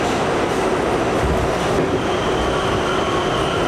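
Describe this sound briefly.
R68 subway car running through the tunnel with a loud steady rumble and a high-pitched squeal from the wheels.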